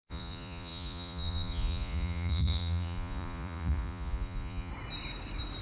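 Small songbirds chirping in quick runs of short high notes over a low background rumble, broken by a couple of dull thumps. A thin steady high tone joins about halfway through. The sound starts after a brief silence.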